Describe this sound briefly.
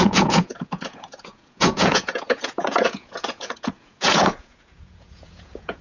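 Metal parts of an antique brace-wrench multi-tool being taken apart by hand: scattered clicks, clinks and knocks of metal fittings twisted, pulled and set down on a wooden bench.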